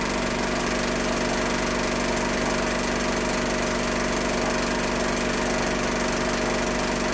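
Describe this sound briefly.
Film projector running.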